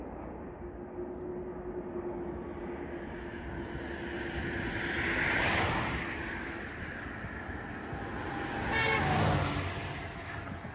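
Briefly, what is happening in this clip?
Boeing 747-400F jet engines on final approach, a steady rumble, mixed with road traffic.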